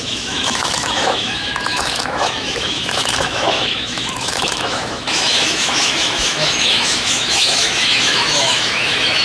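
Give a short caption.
Hands rustling and working wet duckweed and greens in a plastic basin, a run of short crackles and rustles.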